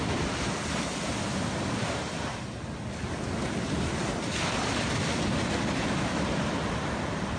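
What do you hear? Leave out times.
Ocean surf breaking on a sandy beach.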